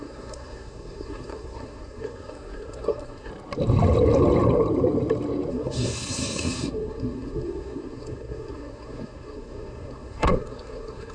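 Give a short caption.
Scuba diver's regulator heard underwater.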